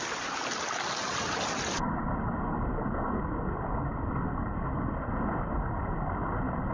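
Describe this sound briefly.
Swollen river rushing fast over a gravel bed in a steady noisy flow.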